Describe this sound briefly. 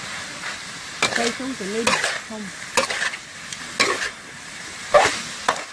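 Metal spatula scraping and clanking against a wok as small shellfish are stir-fried, over a steady sizzle.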